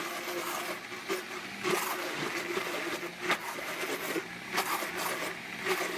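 Countertop blender motor running on a thick avocado and cocoa mousse mixture, a steady drone with irregular sharp knocks.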